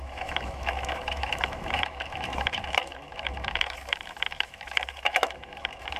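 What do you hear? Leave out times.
Bicycle riding along an asphalt path: steady tyre and rolling noise with frequent small clicks and rattles from the bike, and heavy wind rumble on the microphone.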